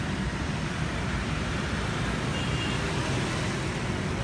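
Steady road traffic: motor scooters and cars running past on a busy street, with a small box truck going by, making an even engine and tyre rumble. A faint short high beep sounds about two and a half seconds in.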